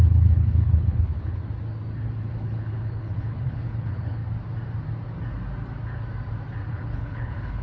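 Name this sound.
rumble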